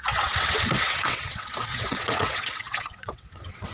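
Sea water splashing and sloshing against a small fishing boat, with a few sharp knocks. It dies down about three seconds in.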